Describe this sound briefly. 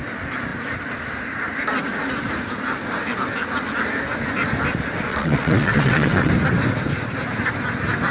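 A truckload of about three thousand domestic ducks crammed in slatted cages, quacking without pause as one dense, overlapping chorus.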